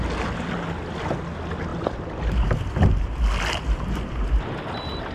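Water lapping around a kayak with wind on the microphone and a low steady hum underneath, plus a short knock about three seconds in.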